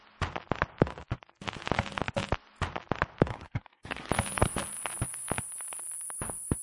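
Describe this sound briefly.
Irregular clicks and knocks of footsteps and carried gear on a rocky trail.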